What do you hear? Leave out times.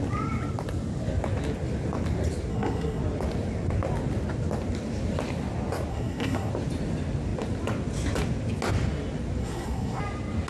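Sentry's hobnailed boots striking stone flagstones in a marching rhythm.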